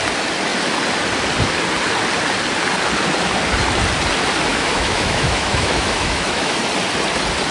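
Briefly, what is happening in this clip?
Creek water running steadily.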